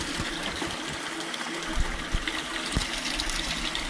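A small stream running and trickling steadily, with a few soft knocks scattered through it.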